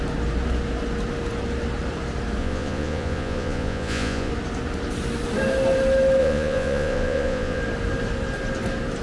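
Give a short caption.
Subway train running through the station with a steady low rumble and a constant hum.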